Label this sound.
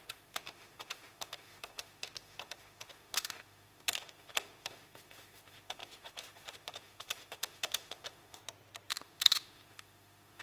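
screwdriver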